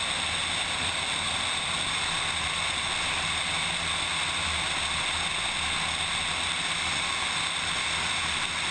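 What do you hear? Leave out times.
Race car at track speed heard from a camera mounted outside on the hood: steady wind rush over the microphone with the engine running underneath.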